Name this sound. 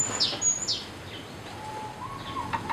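tool handling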